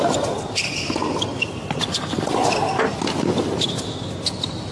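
Tennis rally on a hard court: sharp racket strikes and ball bounces about once a second, with the players' footwork between them, over a hushed crowd.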